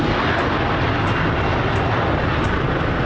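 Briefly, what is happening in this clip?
Turbofan engines of a Bombardier CRJ-series regional jet at takeoff power on its takeoff roll: a loud, steady rushing jet noise with a deep rumble underneath.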